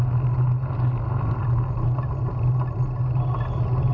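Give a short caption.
Steady low wind rumble and road noise on a bicycle-mounted action camera's microphone while riding, with a few sharp clicks.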